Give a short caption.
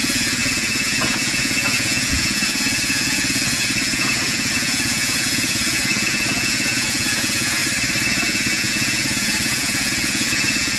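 Sawmill band saw running steadily as logs and boards are fed through the blade, a constant high whine over a lower motor hum.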